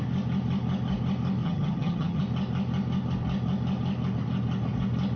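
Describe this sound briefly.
Straight-piped Nissan mini truck engine idling steadily just after being started, loud and even.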